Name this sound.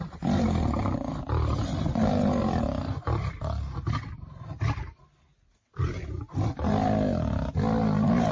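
big cat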